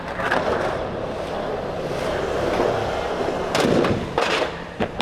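Skateboard wheels rolling on concrete, then three sharp clacks of the board in quick succession near the end.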